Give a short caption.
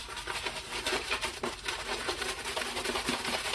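A few faint clicks.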